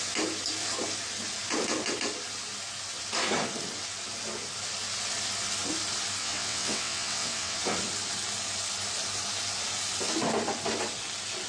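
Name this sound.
frying food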